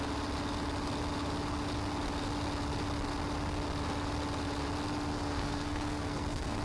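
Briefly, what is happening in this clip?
Supercharged Ford engine in a flat-bottom boat running steadily at low speed, with a strong steady hum over the exhaust.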